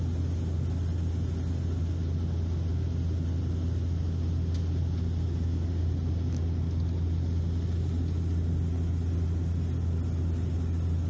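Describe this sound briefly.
Cabin noise of a turboprop airliner descending to land: a steady low propeller drone with engine and airflow noise.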